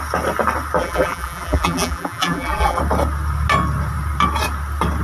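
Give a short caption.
Sliced onions sizzling as they fry in ghee while a metal spoon stirs them and scrapes and clinks against the metal pot.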